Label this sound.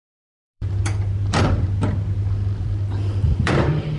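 knocks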